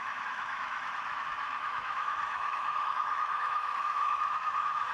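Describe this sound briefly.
HO scale model train running along the track, heard up close from a camera riding on it: a steady motor-and-gear whine with wheel-on-rail rattle, the pitch wavering slightly.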